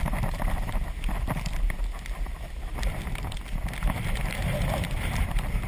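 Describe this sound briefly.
Azub recumbent trike rolling over a snow-covered road: tyres crunching through the snow, with irregular knocks and rattles from the trike and a low rumble on the microphone.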